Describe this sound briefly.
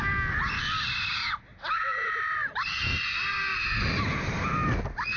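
Two riders on a slingshot reverse-bungee ride screaming: a string of long high-pitched screams, one after another, with short breaks for breath. A steady low rumble runs underneath.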